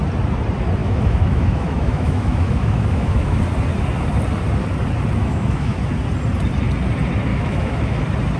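Steady low rumble of outdoor noise: wind buffeting the microphone mixed with distant road traffic.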